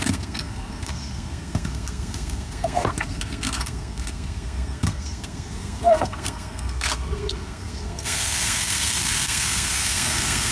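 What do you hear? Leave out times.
Garden hose spray nozzle hissing as it sprays water onto potted seedlings.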